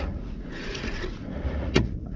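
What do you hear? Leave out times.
Fishing gear being handled on a kayak during a fight with a fish: a few sharp clicks and knocks.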